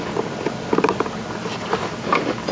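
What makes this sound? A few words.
clicks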